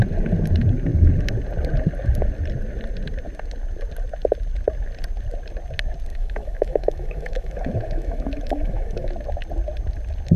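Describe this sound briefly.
Underwater ambience.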